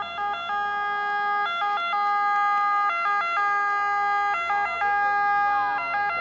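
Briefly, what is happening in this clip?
Two-tone siren of an Italian fire engine, switching back and forth between two pitches, with the truck's engine running underneath.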